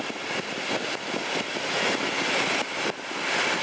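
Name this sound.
diesel train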